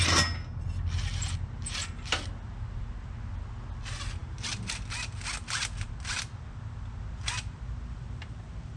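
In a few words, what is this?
tractor engine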